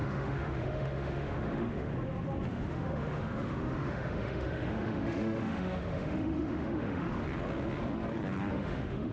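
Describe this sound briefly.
Several motocross bikes racing on a supercross track, engines revving up and down continuously as the riders work the throttle.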